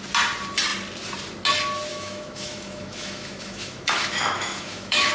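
Slotted metal spatula scraping and knocking against a wide metal uruli while stirring dry red chillies and coriander seeds. About five sharp knocks, each with a brief metallic ring of the pan, over the scrape and rattle of the spices.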